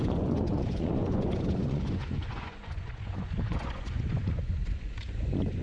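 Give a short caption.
Mountain bike riding down a dirt singletrack: tyres rumbling over dirt and stones and the bike rattling over bumps, with wind on the microphone.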